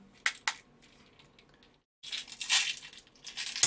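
Small metal fishing sinkers clicking and rattling as they are handled and dropped into the compartments of a 3D-printed plastic base. A few separate clicks, a brief dead gap about halfway, then a busier rattle with a sharp click near the end.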